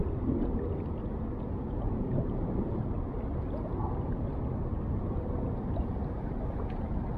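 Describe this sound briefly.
River current flowing and gurgling in a steady rush of water, with a few faint ticks scattered through it.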